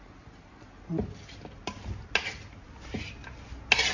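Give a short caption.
Kitchen utensils knocking and clinking against pots and dishes, with some stirring.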